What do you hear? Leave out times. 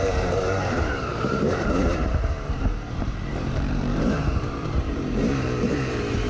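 Yamaha YZ250 two-stroke dirt bike engine being ridden hard, its pitch rising and falling over and over as the throttle is opened and closed, with wind and riding noise from the helmet-mounted camera.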